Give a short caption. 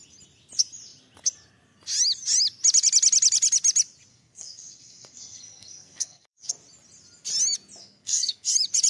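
Caged male olive-backed sunbird singing in long, rapid, very high chirping runs, phrase after phrase with short pauses between. This is the fast "nembak" singing that bird keepers play as a lure to get other birds to sing.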